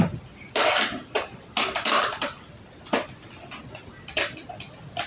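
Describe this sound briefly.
Plastic clicks and knocks from a fan-type LED bulb's white blade panels and housing being handled and fitted together: a handful of sharp ticks.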